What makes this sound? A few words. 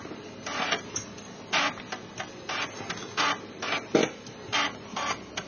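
floppy drive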